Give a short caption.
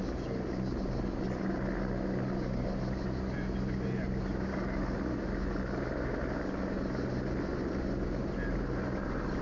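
Car engine running with a steady low hum and road and cabin noise, heard from inside the car.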